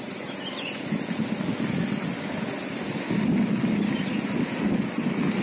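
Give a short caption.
Wind buffeting the microphone.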